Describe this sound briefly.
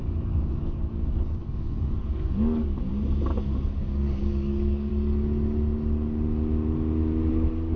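Ferrari F430's V8 engine accelerating.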